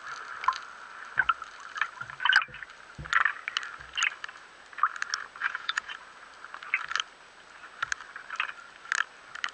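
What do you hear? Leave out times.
Muffled underwater water noise with irregular sharp clicks and knocks, heard through a waterproof camera housing just below the surface, with some sloshing and gurgling.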